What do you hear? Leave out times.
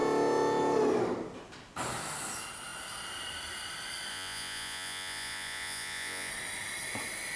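Haulotte Compact 8 electric scissor lift.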